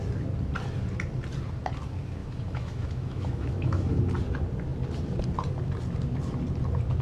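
A German Shepherd mix dog chewing and biting raw dog food, with irregular crunches and clicks.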